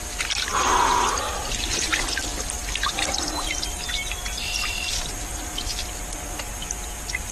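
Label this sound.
water splash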